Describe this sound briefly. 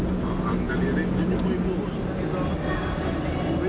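Steady engine and road noise inside a moving car's cabin, with a constant low hum. Faint talking is heard over it.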